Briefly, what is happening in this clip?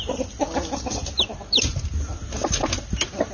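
Hens clucking in short, irregular bursts.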